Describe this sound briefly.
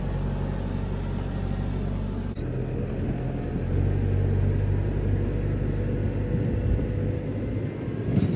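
Tractor diesel engine running steadily under load as it pulls a three-to-four-furrow mounted plough through grass.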